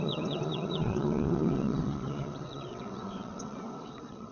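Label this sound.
bird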